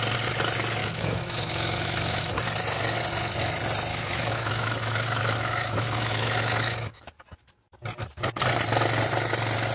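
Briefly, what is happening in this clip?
Scroll saw running with a number 5 blade, cutting an interior cut through stacked wood: a steady motor hum under the rasp of the blade.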